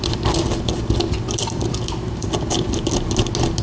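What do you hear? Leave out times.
Small metallic clicks, taps and scrapes of a pin-tumbler deadbolt cylinder being taken apart by hand, a plug follower pressed in to push the plug out.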